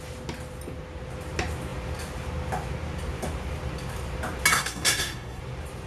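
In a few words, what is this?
chopsticks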